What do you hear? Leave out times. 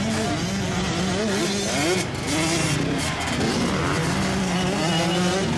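Motocross dirt bike engines revving hard and backing off as the bikes race around the track. The pitch climbs and drops again and again, with several engines overlapping.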